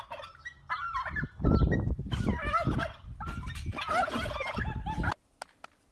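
A turkey gobbling several times over a heavy low rumble. Both cut off suddenly near the end.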